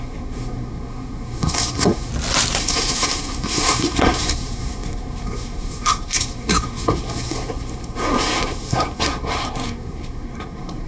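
Plastic wrap being torn and crinkled off a sealed Trinity football card box, with a sharp snap as it rips near the middle. After that come a few clicks and a softer rustle of cardboard as the box lid is worked open.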